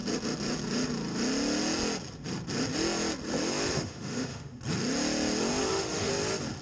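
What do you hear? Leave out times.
Rock bouncer buggy's engine revving hard over and over as it climbs a steep dirt hill, heard from on board. The pitch rises and falls with each stab of the throttle, with short breaks where the throttle is lifted.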